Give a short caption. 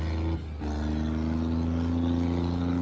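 John Deere tractor diesel engine at high revs under heavy pulling load.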